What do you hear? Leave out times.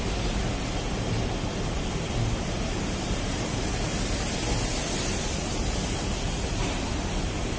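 Steady rushing noise of Duronto Express passenger coaches rolling slowly out along the platform, without distinct wheel clacks.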